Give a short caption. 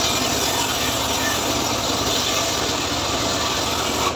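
Homemade engine-driven circular saw bench ripping teak planks, the blade running steadily through the wood.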